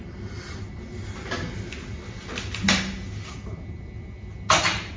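Light clicks and taps of small tools and bulb parts handled on a wooden desk: a few faint ones, then two sharper clicks about three and about four and a half seconds in.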